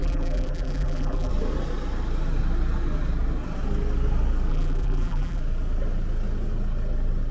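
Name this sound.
vehicle engine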